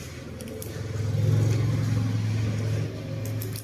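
A low steady hum swells in about a second in and holds. Faint clicks of crab shell being pulled apart by hand sit under it.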